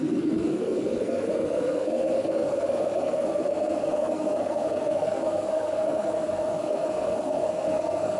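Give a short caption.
Akai GX-215D reel-to-reel tape deck starting playback of a recording on Maxell UD tape.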